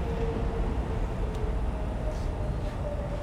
Sanmin, Kaohsiung - Train traveling through
左營區 (Zuoying), 高雄市 (Kaohsiung City), 中華民國, 1 February 2012